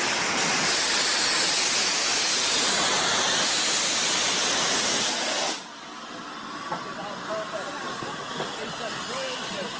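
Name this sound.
steam locomotive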